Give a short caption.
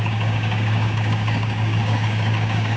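New Holland 1545 combine harvester running steadily under load as it cuts and threshes rice, with a constant low hum.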